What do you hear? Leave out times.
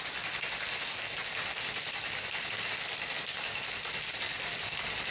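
Ice rattling hard inside a stainless-steel cocktail shaker, shaken vigorously in a fast, even clatter of knocks.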